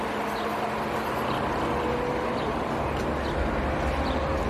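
Outdoor street ambience: a steady wash of road traffic and city background noise, with faint small chirps or ticks above it.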